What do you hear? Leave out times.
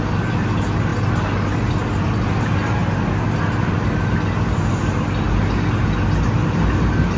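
Steady low rumble of background noise, even throughout, with no distinct events.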